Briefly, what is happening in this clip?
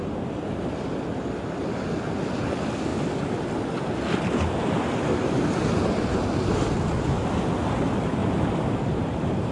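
Sea surf breaking and washing around close by, a steady rushing of foaming water.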